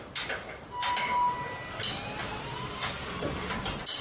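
Dual rubber jockey wheel scuffing on concrete as it swivels under the caravan's weight while the caravan is turned: a series of short scrapes and clicks, with a brief squeak about a second in.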